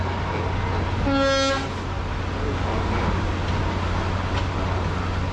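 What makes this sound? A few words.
horn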